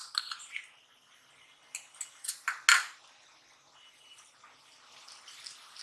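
Utensil clicking and knocking against a clay cooking pot as ginger-garlic paste goes into frying onions, several sharp clicks at the start and again about two and a half seconds in. Then a wooden spatula stirs the onions in hot oil, with a sizzle that grows louder toward the end.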